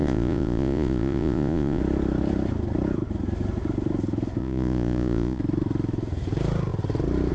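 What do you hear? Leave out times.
Dirt bike engine running steadily, with a few brief dips in level.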